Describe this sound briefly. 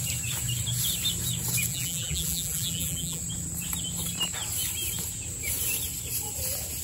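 Young chickens peeping and cheeping, many short high calls overlapping throughout, over a steady low rumble.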